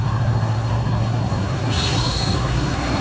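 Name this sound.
train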